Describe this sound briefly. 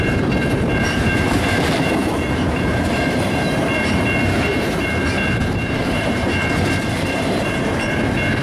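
A freight train rolling past close by, its cars clattering over the rail joints in a steady, loud rumble, with a steady high ringing tone over it.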